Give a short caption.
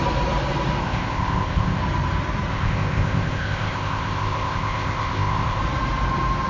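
Steady highway driving noise heard from inside a moving car with a New Flyer C40LF transit bus running alongside.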